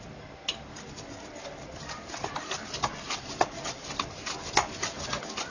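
Hands kneading a soft, freshly oiled dough of leftover rice, potato and wheat flour in a glass bowl: sticky squelches and light taps against the glass, starting about half a second in and coming a few times a second.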